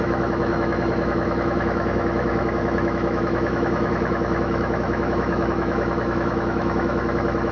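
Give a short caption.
A boat's engine running at constant speed: a steady, unchanging drone with an even low throb.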